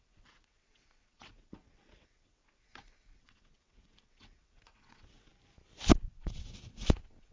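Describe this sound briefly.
Close-up handling noise from a headphone cable and its plastic inline remote rubbed and tapped against the microphone.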